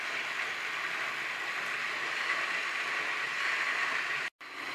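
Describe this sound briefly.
Jackpot Magic Blender electric blender motor running under load, grinding chopped raw mango, red chillies and tomato with a little water into a smooth chutney paste.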